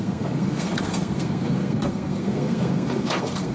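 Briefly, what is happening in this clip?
Cabin ambience inside a parked Airbus A320 while passengers board: a steady low hum from the aircraft's systems, with scattered clicks and knocks throughout.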